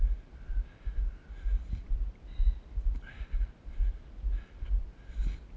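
Wind buffeting the microphone of a camera moving along a road, a low rumble that swells and fades about twice a second.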